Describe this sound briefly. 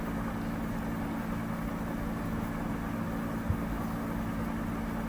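A steady low mechanical hum with a faint hiss behind it, holding level throughout.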